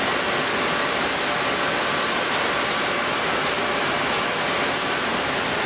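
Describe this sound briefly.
Multi-tasking CNC lathe running, a steady loud hiss and hum of machinery and coolant.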